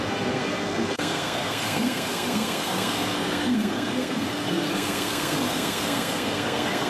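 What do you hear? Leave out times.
Steady, loud mechanical din of an exhibition hall full of running machinery.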